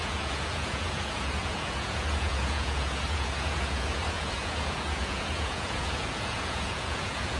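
Steady rain falling on a tin roof, an even hiss with a low rumble underneath.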